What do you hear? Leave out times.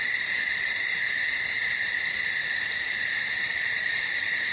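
Dense, unbroken night chorus of calling animals, heard as a steady high ringing at two pitches that never lets up.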